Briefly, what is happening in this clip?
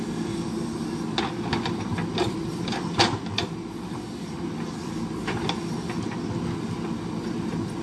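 JCB backhoe loader's diesel engine running steadily while the backhoe digs and dumps earth.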